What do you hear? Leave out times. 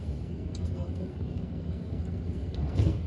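Steady running rumble of a Tokaido Line train, heard from inside a double-decker Green car.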